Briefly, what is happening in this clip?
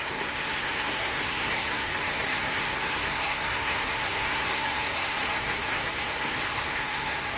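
Band sawmill running steadily as its blade cuts lengthwise through a teak log: a continuous machine drone mixed with the hiss of the blade in the wood.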